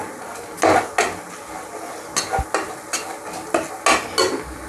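Stainless-steel slotted spoon stirring spice powder into fried onions in a pressure cooker, scraping and clinking against the metal pot in a series of separate strokes.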